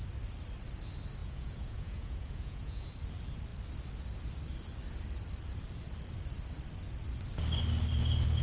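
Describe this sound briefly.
Night insect chorus: several steady high trills overlapping without a break, over a low rumble.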